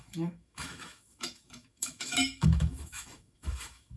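Metal rifle parts, a chassis and a barreled action, being handled and set down on a padded mat: a few light metallic clicks and clinks, then a dull thump about two and a half seconds in and a softer one near the end.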